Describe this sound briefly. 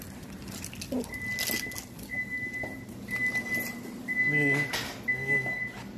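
Security alarm keypad sounding its entry-delay warning after a door is opened.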